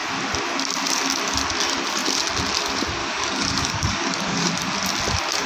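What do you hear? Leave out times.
Clear plastic packaging bag crinkling and rustling as it is handled, with irregular crackles.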